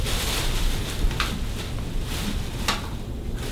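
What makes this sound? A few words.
plastic bag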